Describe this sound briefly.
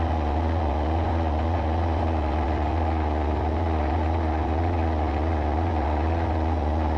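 Cessna 140's piston engine and propeller droning steadily in flight, heard inside the small cabin: a strong low hum with several steady tones above it and no change in pitch or level.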